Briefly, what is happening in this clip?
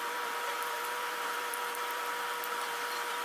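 Small metallic clicks and light taps as the brass terminal insert of a 220 V plug is handled and its terminal screws are worked with a flathead screwdriver to clamp the wires.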